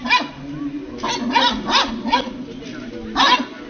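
A dog barking, a handful of short barks spread through the few seconds, with people talking.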